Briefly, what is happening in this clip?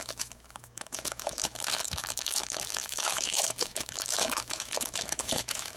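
Foil wrapper of a trading-card pack crinkling as it is torn open: a few scattered clicks.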